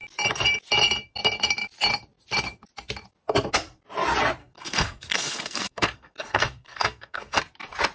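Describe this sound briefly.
Close-up handling of food storage containers: a glass jar and its bamboo lid clinking and knocking, eggs tapped down into a clear plastic egg tray, and plastic containers clacking.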